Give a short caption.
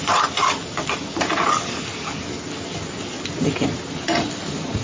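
Steel spoon stirring and scraping sautéing chopped vegetables and pizza sauce in a metal pan, in runs of quick scrapes and clinks against the pan.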